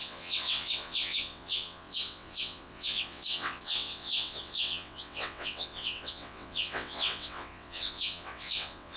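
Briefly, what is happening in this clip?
Newly hatched chicks peeping in a brooder.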